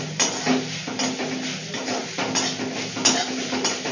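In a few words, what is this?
spatula and wok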